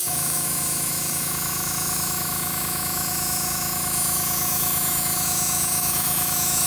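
Airbrush spraying blue paint onto an iced cookie: a steady hiss of air and paint mist. About half a second in, a low, evenly pulsing hum joins it, the airbrush's compressor running.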